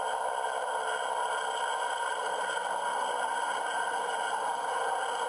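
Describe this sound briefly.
Ford Trimotor's three radial engines running in a steady drone, heard on an old recording with little bass.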